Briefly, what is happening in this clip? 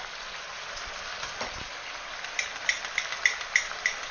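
Brown stew fish and vegetables sizzling in a frying pan.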